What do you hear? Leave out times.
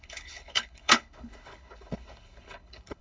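Clear sticky tape pulled off a desk dispenser and torn off in pieces, with paper rustling and handling as the tape is pressed onto a paper book jacket's spine. Scattered clicks and snaps.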